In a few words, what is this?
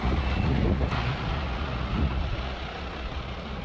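truck engine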